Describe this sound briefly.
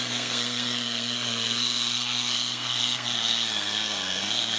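Valmet tractor's diesel engine running flat out under load as it pulls a weight sled.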